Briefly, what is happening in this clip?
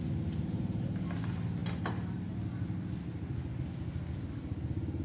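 A small engine running steadily.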